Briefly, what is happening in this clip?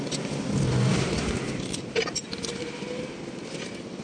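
Quick metallic clicks and clinks of a socket bar working a plug on an excavator's travel-motor final-drive hub.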